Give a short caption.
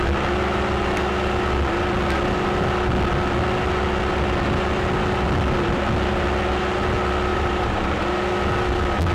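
Outboard engine of an RNLI inflatable inshore lifeboat running steadily under way, with wind and water rush; the engine note dips briefly now and then.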